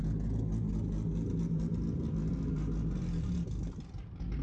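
Fiat 147's naturally aspirated, carbureted Fiasa four-cylinder engine running at low revs with a steady note as the car rolls away slowly. It dips briefly near the end.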